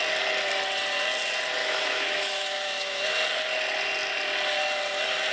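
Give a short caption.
BlitzWolf BW-AR182 cordless stick vacuum running on carpet with its floor brush, a steady motor whine of several tones over a rushing of air. The pitch wavers slightly now and then as the head is pushed back and forth.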